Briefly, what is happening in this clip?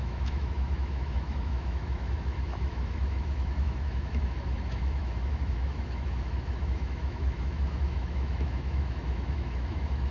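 Fire department vehicle engines idling: a steady low rumble with a faint steady whine above it.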